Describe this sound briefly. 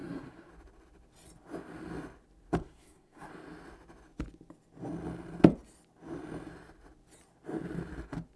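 Kitchen knife shaving a block of strawberry chocolate into thin curls.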